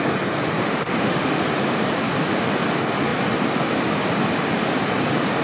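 Steady rushing of a mountain stream over a boulder riverbed, an even hiss with no rhythm. Near the end a low wind rumble on the microphone comes in.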